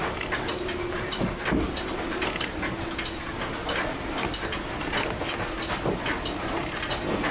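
Mechanical clock ticking with a quick, even beat, with one louder thump about one and a half seconds in.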